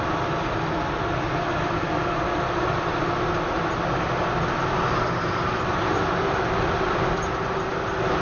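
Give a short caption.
Bus engine running with road and cabin noise, heard from inside the moving bus.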